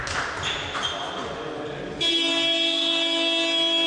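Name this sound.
buzzer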